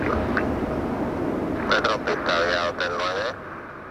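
Air traffic control radio voice over the low rumble of a departing Boeing 777-300ER's jet engines. Both fade out near the end.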